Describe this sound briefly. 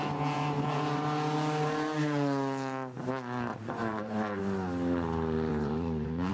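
A Peugeot 206 rally car driven hard on a wet stage, its engine revs climbing and dropping again and again through gear changes and lifts.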